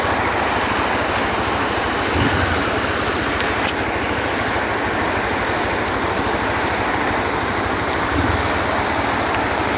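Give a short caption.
Steady rush of Iguaçu River floodwater flowing across an asphalt road.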